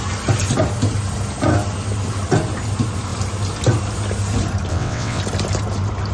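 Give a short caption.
Water pours and runs into a stainless steel kitchen sink as blanched shredded cabbage and carrots are drained through a colander and cooled under the water.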